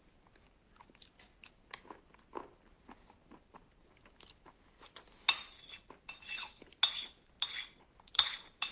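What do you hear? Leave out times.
Close-up crunching and chewing of a wet chalk paste, with a metal spoon clinking and scraping in a ceramic bowl.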